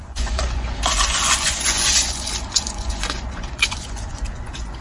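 Paper food wrapper rustling and crinkling while a fried chicken sandwich is handled and eaten. It is loudest from about a second in, followed by a few sharp clicks near the middle.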